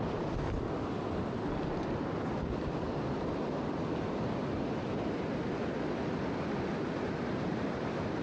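Steady rush of river water running over shallow riffles. A couple of faint knocks come in the first three seconds.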